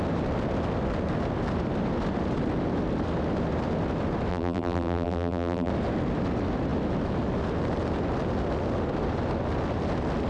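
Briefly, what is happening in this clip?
Lake amphibian aircraft's pusher piston engine and propeller running steadily in flight, a loud, unchanging drone.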